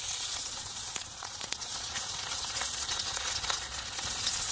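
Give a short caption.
A thick slab of bacon sizzling in a frying pan over a wood fire, a steady hiss with frequent small pops of spitting fat.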